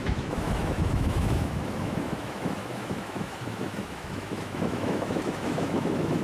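Wind buffeting the microphone over the rush and splash of sea water along the hull of a sailing yacht under way under sail.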